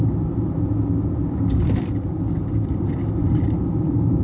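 Steady low rumble of a car driving, engine and road noise heard from inside the cabin, with a few brief clicks or rattles around the middle.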